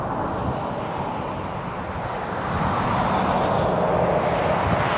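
Highway traffic: a vehicle's tyre and engine rush swells about three seconds in and eases off near the end, with a faint low engine hum during the swell.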